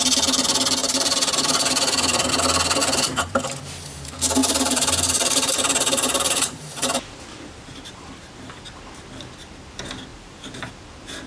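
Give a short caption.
Hand carving chisel paring shavings from a wooden spindle held still on a lathe, a series of short scraping cuts.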